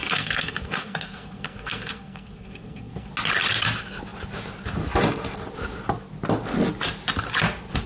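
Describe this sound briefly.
A DC watt meter's blue metal case being fitted back together by hand: irregular clicks, clinks and short scrapes as the cover plate and case parts are handled and pressed into place.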